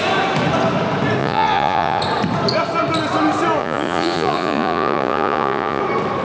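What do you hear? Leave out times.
Futsal being played in an echoing sports hall: the ball is kicked and bounces on the wooden court, shoes give short high squeaks, and players shout indistinctly throughout.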